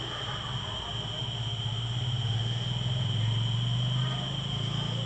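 Domestic cat purring: a low, rapidly pulsing hum that swells louder in the middle, with a steady high-pitched drone behind it.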